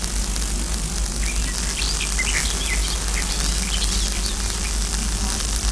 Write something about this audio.
Soundscapes > Urban
Ligne Haute Tension 3 avion
Electric noise & hum of an overhead power line in the countryside; birds in the background. A plane passing. Le bourdonnement et le grésillement d'une ligne à haute tension, dans la campagne bourguignonne. Des oiseaux chantent dans le fond.